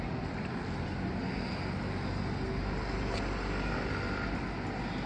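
Steady outdoor street background noise: a low, even rumble of traffic.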